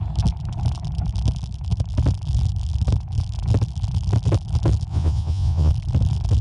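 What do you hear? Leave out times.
Mountain bike rolling over a gravel forest road: heavy wind rumble on the microphone with many irregular clicks and rattles from the tyres on loose stones and the bike shaking.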